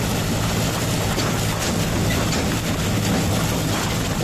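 John Deere 5045D tractor's three-cylinder diesel engine running steadily at road speed, with a constant rush of tyre noise on wet asphalt.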